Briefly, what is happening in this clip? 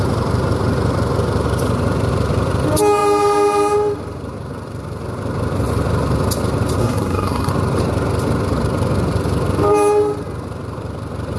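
CC 203 diesel-electric locomotive accelerating under power after a throttle notch-up: its 7FDL-8 diesel engine runs hard under the traction motors' hum.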